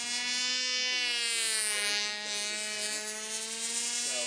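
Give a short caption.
Small two-stroke glow engine of a control-line Brodak Ringmaster model plane running at full throttle in flight.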